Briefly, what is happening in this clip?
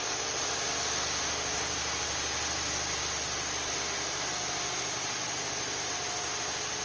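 Biomass gasifier power plant running, its gas-engine generator set giving a low, steady hum under a loud, even hiss.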